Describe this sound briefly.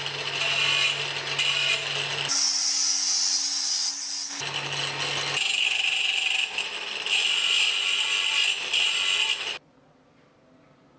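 Angle grinder's abrasive disc cutting through a steel jigsaw blade clamped in a vice.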